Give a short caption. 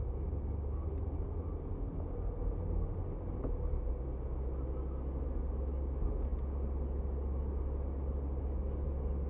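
Car engine and road noise heard from inside the cabin while driving.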